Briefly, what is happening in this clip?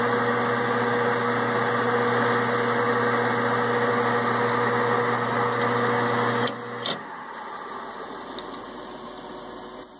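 Small metal lathe running with a steady hum while the tool turns down a Delrin rod.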